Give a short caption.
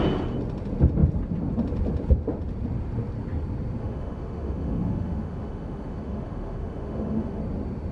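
Steady hum and noise with a high, constant whine beside a stopped Shinkansen bullet train at the platform.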